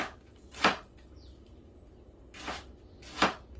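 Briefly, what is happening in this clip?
Cleaver slicing lemongrass stalks into thin rounds on a plastic cutting board.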